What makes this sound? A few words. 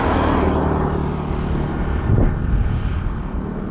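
engine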